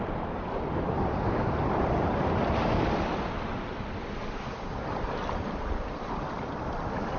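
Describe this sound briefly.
Ocean surf: waves breaking and washing in.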